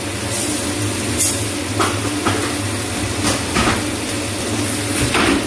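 A steady low hum with a few scattered knocks and clicks, the loudest about five seconds in.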